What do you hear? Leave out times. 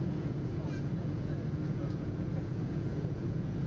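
Steady in-cabin drone of a Boeing 777 on approach, heard inside the cabin over the wing: its General Electric GE90-85B turbofan engines and the airflow make an even low rumble with no changes in level.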